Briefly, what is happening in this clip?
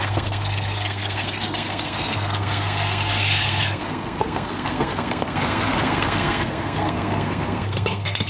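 Liquid poured into a hot steel pot of chicken.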